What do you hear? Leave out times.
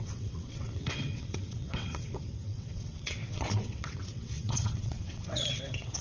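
Volleyball rally.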